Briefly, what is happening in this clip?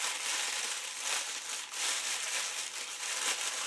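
Tissue paper rustling and crinkling steadily as it is unwrapped by hand from a small gift.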